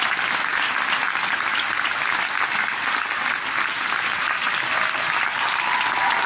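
A large audience clapping steadily, many hands at once. A single steady high tone, like a held whistle, sounds near the end.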